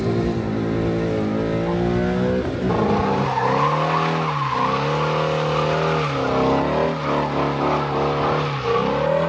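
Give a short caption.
Car engine revving hard, its pitch climbing and dropping again and again, with tyres squealing as the car slides.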